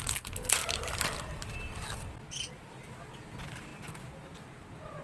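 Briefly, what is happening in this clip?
Plastic and foil snack wrapper crinkling as it is handled and opened.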